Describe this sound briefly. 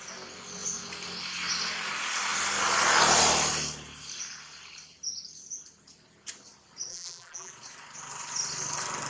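Small birds chirping, with two long swells of rushing noise that build and fade.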